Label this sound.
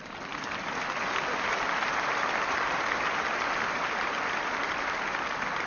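applause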